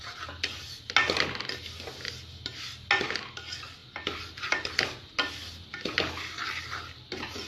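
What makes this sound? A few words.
spoon stirring pot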